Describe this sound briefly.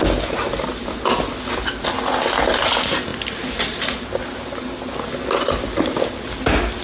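Trading-card packs and boxes handled by hand: wrappers tearing and crinkling, and cardboard and cards tapping and sliding, in irregular short bursts with sharp clicks.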